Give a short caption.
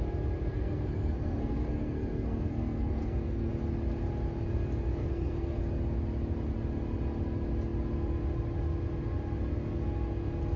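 Airbus A350-900's Rolls-Royce Trent XWB turbofan heard from inside the cabin: a steady whine over a low rumble.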